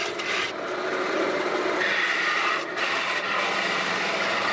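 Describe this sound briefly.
Woodturning gouge cutting into a wood blank spinning on a lathe: a steady rasping scrape as shavings peel off, broken by short gaps each time the tool comes off the wood.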